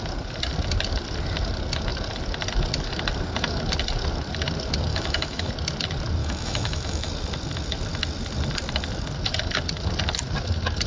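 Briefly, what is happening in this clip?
A city-share bicycle being ridden along a street: a steady low rumble of the tyres and air moving past, with frequent small rattles and knocks from the bike over the road surface.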